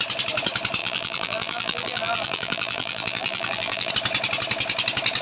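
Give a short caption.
Engine driving a tubewell pump, running steadily with a rapid, even exhaust beat.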